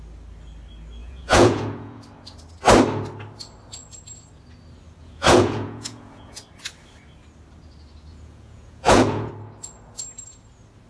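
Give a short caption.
Sarsılmaz CM9 9mm pistol fired in slow, aimed single shots, about eleven in all, each a sharp crack with a short ringing tail.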